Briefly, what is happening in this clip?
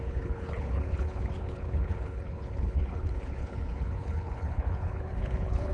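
Wind rumbling on the microphone at the seashore, with a faint steady hum underneath.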